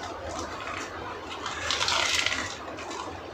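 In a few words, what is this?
potting soil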